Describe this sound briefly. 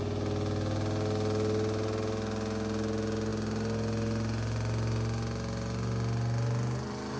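Turbocharged LS V8 pickup engine running hard on a chassis dyno. After a fairly quiet opening.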